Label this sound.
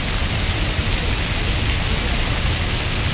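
fountain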